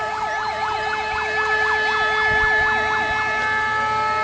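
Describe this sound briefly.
Fire engine siren approaching: a fast yelp.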